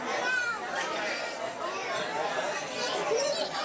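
Many people talking at once, with high children's voices among them: the steady chatter of a busy, crowded dining room.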